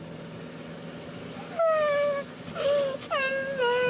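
A young woman crying in long, drawn-out wails, three in a row starting about two seconds in, each sliding slightly down in pitch. She is still groggy from the sedation given for her wisdom tooth extraction. A low, steady car-interior hum lies underneath.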